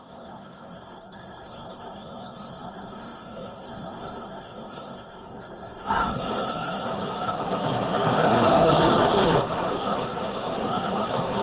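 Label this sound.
air compressor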